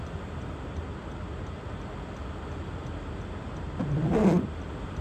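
Strong gusty storm wind blowing steadily with a low rumble, and a brief louder pitched moan about four seconds in.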